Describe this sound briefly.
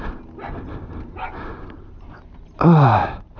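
A man breathing hard and straining.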